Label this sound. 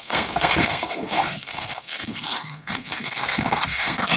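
plastic wrap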